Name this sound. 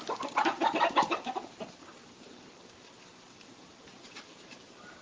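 chicken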